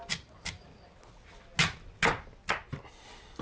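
Kitchen knife cutting through a raw sweet potato and knocking on a wooden cutting board: about eight sharp chops at uneven intervals.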